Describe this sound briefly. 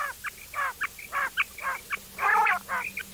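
Quail calling a long run of short nasal "wong wong" notes, in quick bursts with brief pauses between them.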